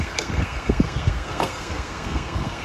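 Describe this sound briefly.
Wind buffeting the microphone outdoors: an uneven low rumble, with a few faint ticks.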